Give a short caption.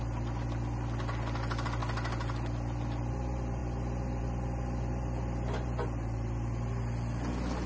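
Volvo EC18C mini excavator's diesel engine running steadily while the machine slews round and tracks away.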